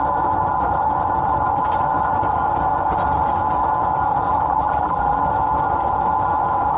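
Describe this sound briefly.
Class 07 Ruston & Hornsby diesel shunter's engine running steadily, heard close up from the loco's front buffer beam, a low rumble under a steady high whine.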